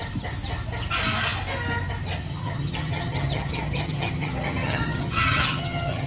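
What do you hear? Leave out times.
Chickens calling in a coop: a steady run of short, high, falling peeps, typical of chicks.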